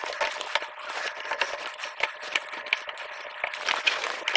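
Rubber door gasket of a front-load washing machine being pressed and worked by hand onto the rim of the front panel opening: a run of small rubbing scrapes and clicks.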